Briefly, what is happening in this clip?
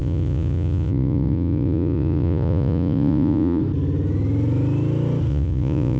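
1986 Yamaha VMAX 1200's V4 engine running under way. Its pitch climbs and drops back again and again as the bike accelerates and eases off.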